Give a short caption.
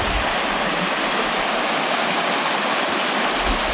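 Shallow, rocky river flowing over stones.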